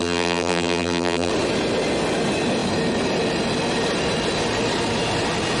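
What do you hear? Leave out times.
Covered hopper cars of a freight train rolling steadily past at close range, a continuous rumble of steel wheels on rail with a faint steady tone over it.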